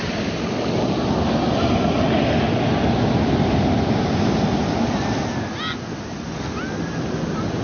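Rough sea surf: high waves crashing and foaming up the beach in a continuous rush. The surge builds over the first few seconds, eases about six seconds in, and swells again as the next wave breaks near the end.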